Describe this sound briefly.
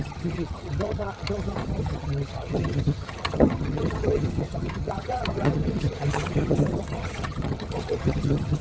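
A Venetian rowing boat under way with its crew rowing standing, heard under wind buffeting the microphone in irregular gusts, with scattered voices.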